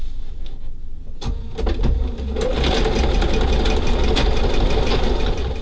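Bernina sewing machine stitching a seam: after a couple of seconds of fabric handling it starts up about one and a half seconds in, runs a rapid, steady burst of stitches for about four seconds, and stops near the end.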